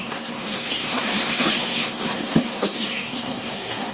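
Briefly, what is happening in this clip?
Steady high-pitched insect chirring, with scattered sharp snaps and rustles of footsteps and brush as a bamboo pole is carried through the undergrowth.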